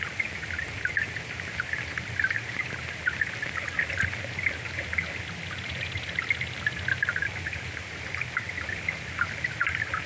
Walking Holme Tadpoles
Shallow water at the edge of Digley Reservoir. Thousands of wriggling tadpoles.